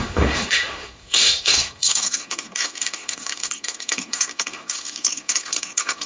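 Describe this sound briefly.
Ratchet head of a torque wrench clicking as the bedplate bolts of an engine block are run down and tightened to torque. The clicks come in scattered groups.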